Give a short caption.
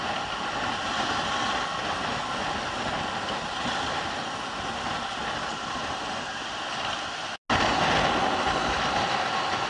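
Riding sound of a Yamaha NMAX 155 scooter's single-cylinder four-stroke engine running steadily at street speed, mixed with road and wind noise on the rider's camera.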